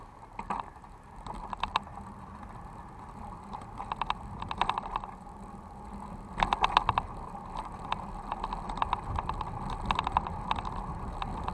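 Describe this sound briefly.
A city bicycle rattling and clicking as it is ridden over paving, picked up by a camera clamped to its handlebar.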